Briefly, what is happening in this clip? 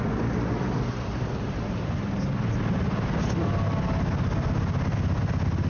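Loud high-performance car engine sound, the revs rising and falling as the cars pull away and shift.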